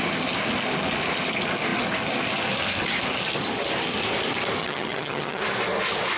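Garden hose spraying water onto a car, with water splashing and running over the ash-caked bodywork, a steady rush.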